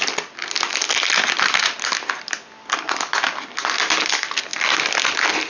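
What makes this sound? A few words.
plastic wrap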